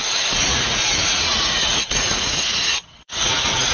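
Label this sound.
power tool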